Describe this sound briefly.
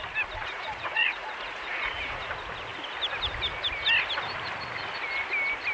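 Birds calling on a lake: many short, high, hooked chirps and squeaks, thick and frequent, over a steady hubbub of more distant calls.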